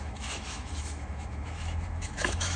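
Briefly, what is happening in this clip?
Paper-bag and cardstock scrapbook pages rustling and rubbing as they are handled and turned by hand.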